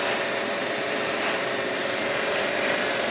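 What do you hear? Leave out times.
Steady industrial machinery noise of a steel plant: a constant drone with several held tones over a wide hiss.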